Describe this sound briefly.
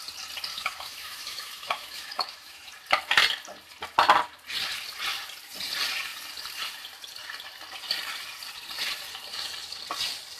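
Cornflour-coated soya chunks sizzling in hot oil in a metal frying pan from the moment they drop in, with a spoon knocking and scraping as they are spread and stirred.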